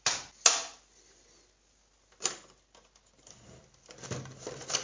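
Plastic clicks and knocks of an IBM PC Convertible laptop being handled: two sharp clicks at the start and another about two and a half seconds in, then a cluster of rattling knocks near the end as the hinged LCD display is folded down.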